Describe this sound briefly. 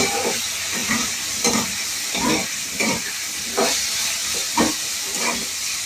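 Metal spatula scraping and turning cubed raw plantain in a kadai of hot oil, over a steady frying sizzle.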